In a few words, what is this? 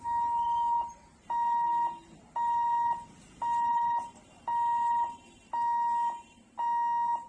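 crossing alarm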